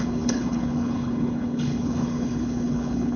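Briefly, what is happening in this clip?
Steady low electrical hum.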